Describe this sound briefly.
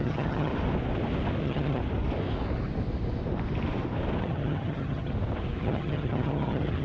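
Steady wind noise buffeting the microphone of a camera moving along a road, over an engine running underneath.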